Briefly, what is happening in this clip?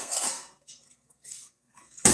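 Metal kitchenware clattering: a stainless steel tray and cooking utensils being handled and set down, in three separate bursts.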